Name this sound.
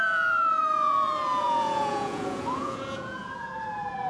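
fire truck siren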